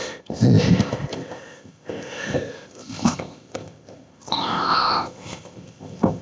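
Handling noise from multimeter test probes being held and worked in a wall socket: scattered short clicks and scrapes, with a louder low bump about a second in. Close breathing is heard in between.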